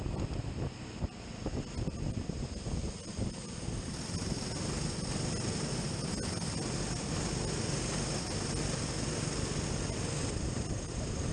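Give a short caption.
A kart's engine running hard at racing speed, heard from the kart itself, its revs rising and falling through the corners, under heavy wind rush on the onboard microphone.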